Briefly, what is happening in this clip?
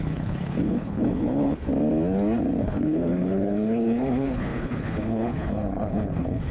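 Enduro dirt bike engine heard close up from the rider's own bike, revving up and dropping back again and again as it is ridden hard over the track.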